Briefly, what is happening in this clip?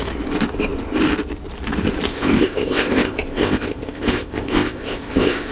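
A person biting and chewing a Turkish cookie, with many small, irregular crunches.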